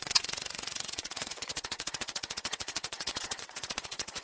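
Socket ratchet wrench clicking rapidly and steadily as it runs a Time-Sert thread-repair insert down into a stripped head-bolt hole in a Toyota 2.4L aluminum engine block. One louder click comes about half a second in.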